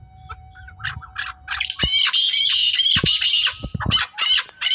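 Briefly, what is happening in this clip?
Birds calling and chattering: several loud, dense bursts of high-pitched calls with rows of quick, sharp chirps in between.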